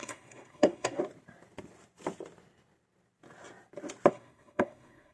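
A plastic over-ear headset and its cords handled on a tabletop: scattered clicks, light knocks and rustling, with the sharpest knocks about a second in and twice near the end.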